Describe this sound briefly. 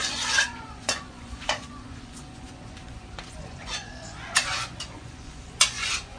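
Scattered clinks, scrapes and knocks of pots and utensils being handled during food preparation.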